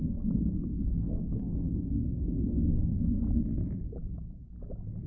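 Low, murky underwater ambience rumble with scattered faint blips. It eases off over the last two seconds.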